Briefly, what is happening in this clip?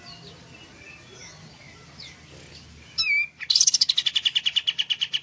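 Olive-winged bulbul (kapas tembak) singing three loud bouts.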